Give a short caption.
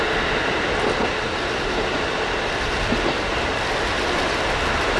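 KiHa 40 diesel railcar running away along the track.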